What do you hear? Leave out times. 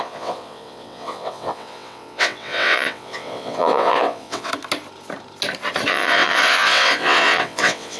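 Packaging of a small building-brick set being opened and handled: tearing and crinkling of the packaging, with a long stretch of tearing or rustling early on, and scattered clicks and knocks as the box and the plastic bag of bricks are moved about.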